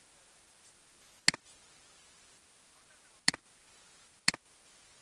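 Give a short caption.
Computer mouse buttons clicking.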